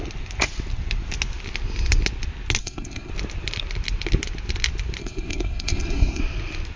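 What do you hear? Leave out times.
Wood fire crackling: irregular sharp pops and snaps over a soft hiss.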